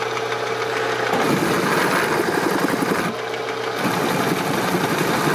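Drill press motor humming steadily while an end mill cuts into a steel block, with a fast rough chatter of metal cutting in two spells: from about one and a half seconds in, and again from about four seconds in, with a short pause between.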